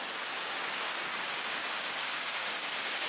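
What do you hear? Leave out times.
Ocean surf breaking on a sandy beach.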